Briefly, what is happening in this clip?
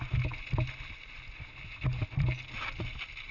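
Mountain bike riding downhill over rough granite and dirt, with a steady rumble of tyres and wind and frequent irregular deep thumps and rattling knocks as the bike hits bumps and rocks.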